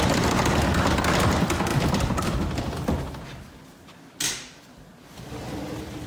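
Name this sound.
scuffle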